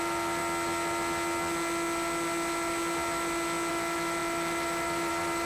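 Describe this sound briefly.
Electric motor and propeller of a Skywalker FPV plane running steadily at cruise power.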